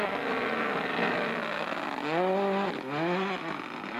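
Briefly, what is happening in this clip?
Ford Escort RS Cosworth Group A rally car's turbocharged four-cylinder engine running hard at high revs.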